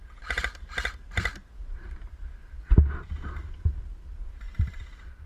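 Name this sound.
airsoft gun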